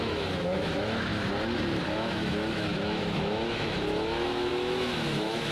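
Nissan 350Z drift car sliding in tight circles, its engine revving up and down over the screech of its rear tyres breaking traction.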